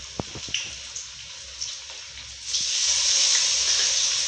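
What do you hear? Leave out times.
Besan-battered fish pieces frying in hot ghee in a wok.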